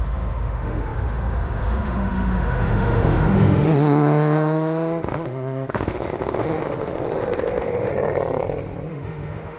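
Rally car coming past at full throttle. The engine revs up, rising in pitch, then breaks off sharply about halfway through at a gear change before pulling again and fading as the car goes away.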